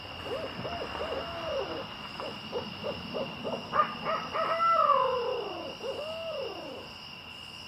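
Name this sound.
owl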